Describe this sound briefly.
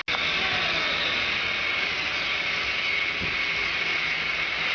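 Model trains running on a layout: a steady whir of motors and wheels on the rails, with a steady high-pitched whine throughout.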